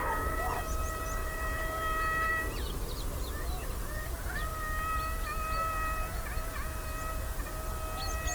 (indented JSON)
{
  "title": "urchins wood, ryedale district ... - horses and hounds ...",
  "date": "2019-09-30 07:58:00",
  "description": "horses and hounds ... parabolic ... bird calls ... goldfinch ... dunnock ... red-legged partridge ... crow ... pied wagtail ... meadow pipit ... and although distant ... some swearing ...",
  "latitude": "54.12",
  "longitude": "-0.56",
  "altitude": "118",
  "timezone": "Europe/London"
}